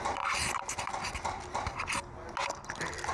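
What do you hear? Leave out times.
Airsoft guns firing: a dense, irregular run of sharp clicking shots and knocks.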